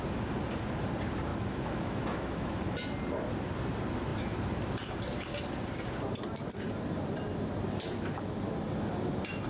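Restaurant kitchen clatter: sharp metal clinks and knocks of cooking utensils, scattered over a steady loud rushing noise.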